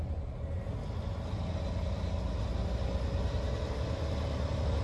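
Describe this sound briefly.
2004 Volvo VN semi truck's diesel engine running under way, heard from inside the cab along with road noise. The sound dips briefly a few times.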